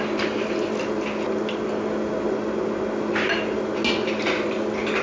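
Metal tongs scooping saucy beef and broccoli out of an Instant Pot's stainless steel inner pot into a bowl: soft wet squishes and light clinks, with one sharper clink a little past three and a half seconds in. A faint steady hum runs underneath.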